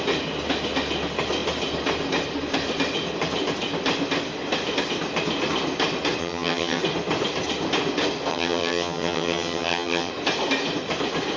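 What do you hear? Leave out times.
Garib Rath Express passenger coaches running past, their wheels clattering over the rail joints in a fast, continuous clickety-clack.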